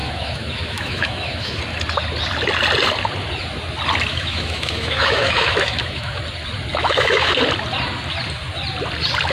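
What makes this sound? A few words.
water splashing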